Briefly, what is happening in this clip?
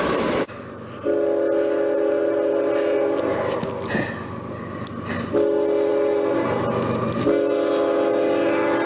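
BNSF freight locomotive's air horn sounding a series of long blasts as the train approaches and passes a grade crossing at speed.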